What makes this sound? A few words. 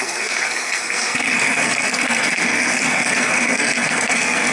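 frying fish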